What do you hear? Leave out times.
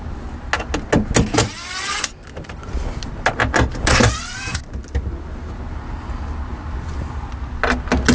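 Cordless power driver backing out the screws of a hybrid battery pack cover, running in a series of short bursts, about ten of them, its motor whine rising and falling with each screw.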